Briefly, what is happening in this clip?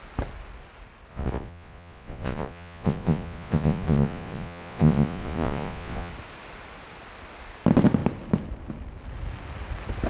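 Aerial firework shells bursting one after another, with sharp bangs at irregular intervals over a steady crackling hiss.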